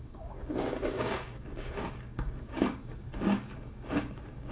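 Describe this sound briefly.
Close-miked chewing of crunchy Oreo O's cereal with milk.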